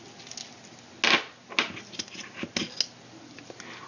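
Folded paper slips rustling and crinkling in a small plastic cup as one is drawn out, with a few sharp crackles, the loudest about a second in.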